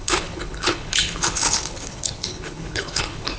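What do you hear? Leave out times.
A person chewing and biting crispy fried food, with many sharp crunches close to the microphone.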